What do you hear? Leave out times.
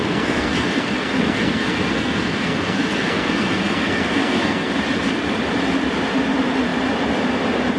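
Loaded coal gondola wagons of a long freight train rolling past steadily on the track, their wheels and bodies making a continuous dense rolling noise.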